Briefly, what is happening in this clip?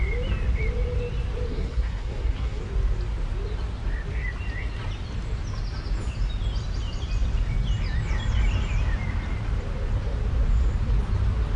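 Small birds chirping.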